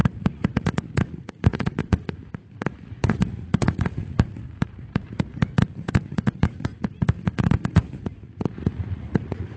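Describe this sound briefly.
Fireworks display: aerial shells bursting in rapid succession, a dense run of deep booms and crackling with hardly a gap.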